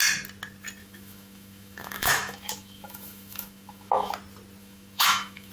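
Sharp metallic clicks and clinks from a ring-pull food tin being handled as its pull tab is prised up with a fingertip. There are about five or six separate clicks, the loudest about two seconds in.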